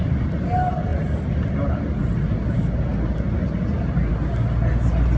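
Steady low rumble, strongest near the end, with faint indistinct voices in the background.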